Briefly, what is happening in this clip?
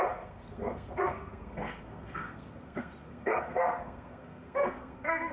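Huskies playing through a gap under a fence, giving short barks and yips in quick runs broken by brief pauses.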